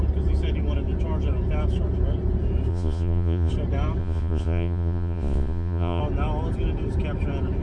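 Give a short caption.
Steady low drone of a semi truck's cab while driving, engine and road noise running evenly, with faint talk over it.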